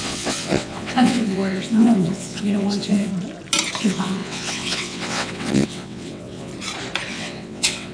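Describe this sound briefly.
A spoon stirring orecchiette pasta in a stainless steel sauté pan on the heat.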